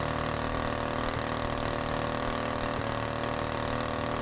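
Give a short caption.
Predator 212 single-cylinder four-stroke engine on a mud motor kit, running steadily at speed as it drives a 10-foot jon boat.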